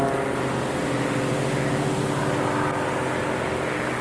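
Steady drone of a propeller warplane's engines as the aircraft comes around toward the boat.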